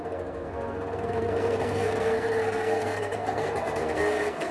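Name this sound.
scooter engine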